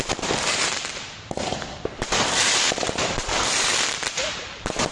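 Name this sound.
fireworks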